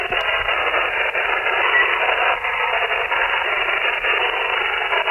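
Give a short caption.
Shortwave receiver hiss from a web SDR tuned in upper sideband on the 27 MHz CB band: a steady band of static squeezed into the narrow sideband passband.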